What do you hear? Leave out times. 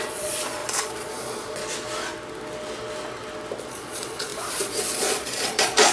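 Single-edge razor blade scraping and trimming cured fiberglass cloth and resin from the edges of glassed wooden panels: irregular scratchy strokes, some sharper and louder than others.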